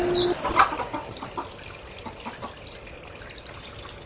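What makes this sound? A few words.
birds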